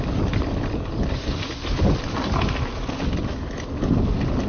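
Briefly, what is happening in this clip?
Wind buffeting the action camera's microphone on a moving mountain bike, with steady low rumble and many short rattles and clicks from the bike over a rough road.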